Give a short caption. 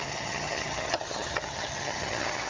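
Portable gas stove's burner running under a pot of simmering curry: a steady rushing hiss.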